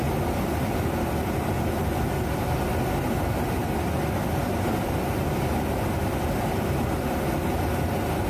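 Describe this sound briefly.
Steady in-flight noise of a KC-135 Stratotanker aerial refueling tanker: a constant drone of engines and rushing air with a few faint steady tones, unchanging and unbroken.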